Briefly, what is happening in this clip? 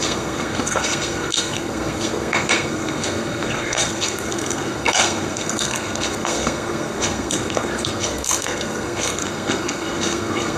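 Close-up mouth sounds of a person chewing a mouthful of fried instant noodles, with scattered clicks of a metal spoon on a ceramic plate.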